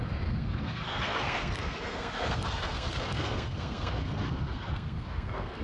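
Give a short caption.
Harrier II jet's Rolls-Royce Pegasus vectored-thrust turbofan in flight: loud, steady jet noise.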